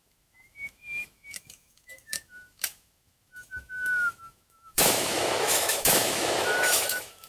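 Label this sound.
gunfire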